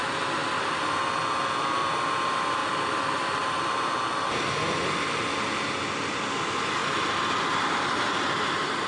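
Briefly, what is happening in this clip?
Tineco iCarpet wet carpet cleaner running steadily as it is pushed over carpet: its suction motor gives a constant rush of air with a thin whine above it.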